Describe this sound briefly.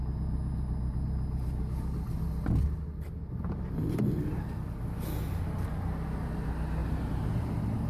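2006 Nissan Altima's engine idling steadily.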